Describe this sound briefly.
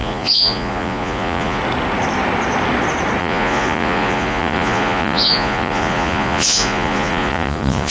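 White wagtail giving short, sharp calls, about six of them spaced irregularly, the later ones louder and closer together.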